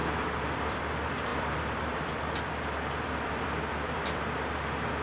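Steady cabin noise of an Airbus A320 in flight: engine and airflow noise with a strong low drone.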